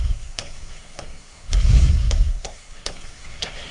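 Pen stylus ticking against a drawing tablet during handwriting: about eight light, sharp clicks, irregularly spaced. A low rumble sounds at the start and again around two seconds in.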